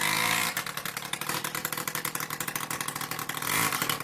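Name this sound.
moped engine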